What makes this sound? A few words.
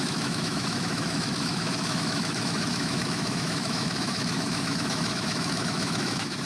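aircraft engine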